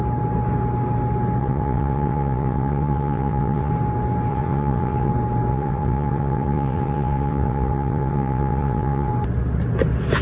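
A steady low hum from a running household appliance, with a thin steady whine above it that stops shortly before the end.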